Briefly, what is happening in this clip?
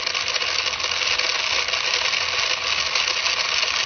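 DIY plastic model of a single-cylinder diesel tractor engine running with its flywheel spinning: a fast, dense mechanical whirring rattle.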